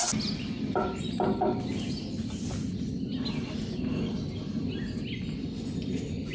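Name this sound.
surface plate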